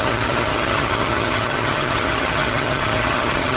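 BMW 318i's N46 four-cylinder petrol engine idling steadily, with its new ribbed auxiliary drive belt turning over the pulleys; it is running like a dream.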